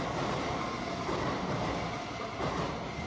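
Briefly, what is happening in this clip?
Shinkansen bullet train running past close by on the adjacent platform track.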